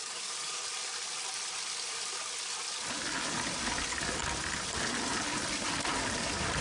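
Water gushing from a tap in a steady rushing hiss that swells at the start. About three seconds in, a deep rumble joins it as the water-powered bathtub cart starts to roll, with a sharp crack a little later.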